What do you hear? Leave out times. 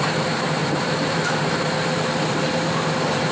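Kashima Rinkai Railway 6000-series diesel railcar under way, heard from inside the passenger cabin: a steady drone of the engine and wheels on the rails.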